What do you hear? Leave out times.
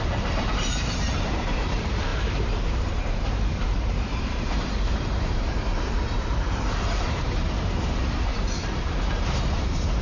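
Freight train's loaded container flatcars rolling past at speed: a steady rumble of steel wheels on rail.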